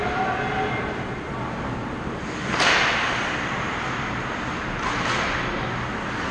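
Ice hockey skate blades scraping the ice in four short swishes, the first about two and a half seconds in and the loudest, over the steady background noise of an indoor rink.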